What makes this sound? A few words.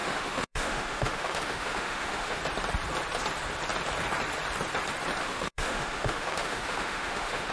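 rain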